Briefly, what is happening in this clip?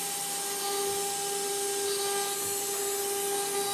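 Eight-spindle CNC wood router running, its spindles giving a steady high whine as the bits engrave plywood.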